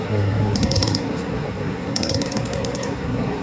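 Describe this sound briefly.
Daiwa BG SW 4000D-CXH spinning reel's ATD drag clicking as it is worked by hand.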